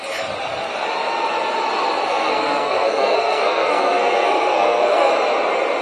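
Audience in a large hall cheering and applauding, swelling over the first couple of seconds and then holding steady.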